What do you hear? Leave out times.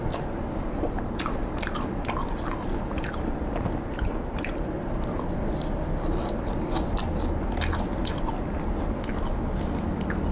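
Close-miked chewing and biting of bún đậu mắm tôm (fried tofu, rice vermicelli and fresh herbs dipped in fermented shrimp paste), with frequent wet mouth clicks. The tofu has gone soft rather than crisp.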